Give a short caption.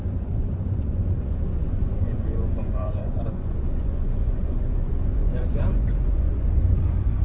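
Car travelling at road speed, heard from inside the cabin.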